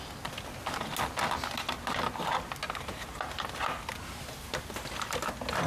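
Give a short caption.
Irregular clicks, taps and light rustling of plastic interior trim being handled and pressed into place: a C5 Corvette's center console bezel being seated around the shifter.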